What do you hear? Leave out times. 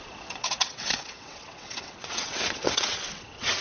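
Footsteps through dry fallen leaves and twigs, rustling and crackling in uneven bursts, with a few sharp snaps.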